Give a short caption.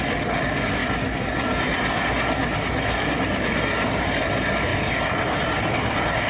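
A passenger train running at speed, heard from inside a coach through an open window: a steady rumble of wheels on rails mixed with rushing air.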